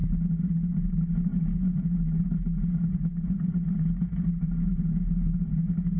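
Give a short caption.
Super DN iceboat's steel runners sliding fast over lake ice, the wooden hull carrying it as a loud, steady low drone with a rushing hiss above it.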